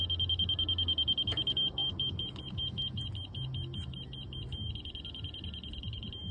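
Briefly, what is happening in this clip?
Laser-level receiver on a grade rod beeping: a high, rapid beeping that settles at times into a continuous tone, the solid tone marking that the rod is on grade.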